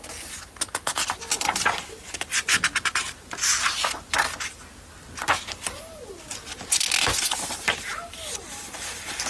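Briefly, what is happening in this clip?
Pages of a hardcover book being turned one after another.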